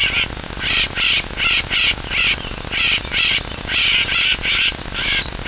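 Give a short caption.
Grackles calling.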